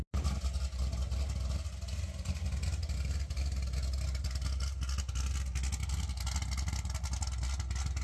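Chevrolet Corvette C6 Z06's 7.0-litre LS7 V8 and tyre noise, steady and low, while cruising at about 50 mph, heard from inside the cabin. The sound cuts out for a split second just after the start.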